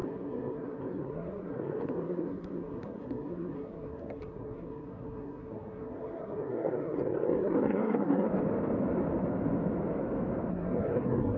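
Twin turbofan engines of a MiG-29 jet fighter climbing steeply after takeoff: a steady, deep jet noise that swells louder about seven seconds in.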